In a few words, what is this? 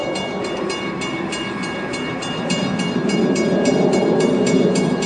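crossing bell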